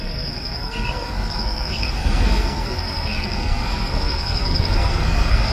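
Steady, finely pulsing high-pitched insect trill, with short chirps about once a second, over a low rumble.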